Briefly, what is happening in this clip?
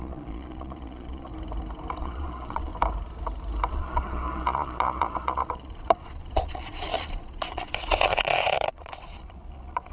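Recumbent trike rolling over pavement: a constant low wind rumble on the trike-mounted camera's microphone, with the frame and fittings rattling and clicking over bumps.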